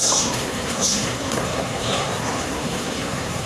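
Two short crisp swishes of a comb drawn back through wet hair, about half a second and about a second and a quarter in, over a steady faint hiss.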